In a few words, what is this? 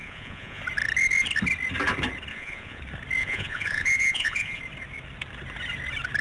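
bird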